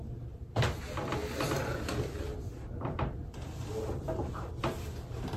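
A few scattered sharp knocks and clicks, the loudest about half a second in, over steady low room noise.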